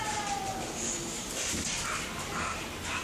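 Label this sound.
dog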